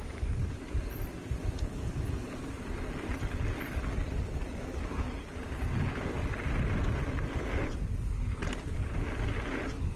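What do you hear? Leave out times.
Mountain bike riding down a dusty dirt trail: tyres rolling over dirt and leaves, with wind rumbling on the camera microphone.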